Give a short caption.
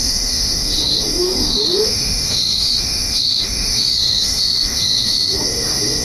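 Steady high drone of crickets and other insects in the bush.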